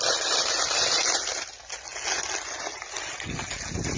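Clear plastic bag of pak choi crinkling and rustling as it is handled. It is loudest in the first second and a half, then quieter.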